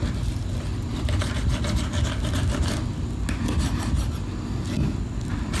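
Fillet knife slicing through raw flounder on a wooden cutting board: a run of faint scratchy scraping strokes, with one sharper knock about four and a half seconds in.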